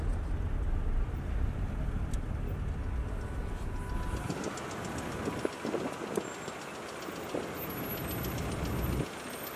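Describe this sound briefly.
Slow queuing road traffic: car engines idling and moving off, heard from a car.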